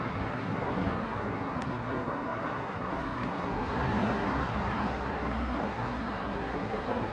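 Steady background noise of distant road traffic. A low rumble swells in the middle and fades about six seconds in.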